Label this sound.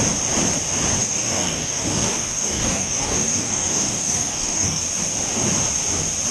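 fire hose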